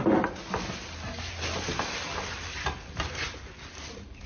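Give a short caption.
A thin plastic bag rustling and crinkling as it is handled, with scattered knocks of things set down and moved on a wooden tabletop.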